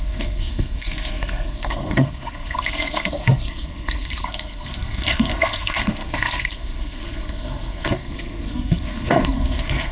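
Water splashing and dripping in a plastic bucket as a metal spit rod is dipped and moved about in it. Several sharp metal clicks and knocks are spread through it, the loudest near the end.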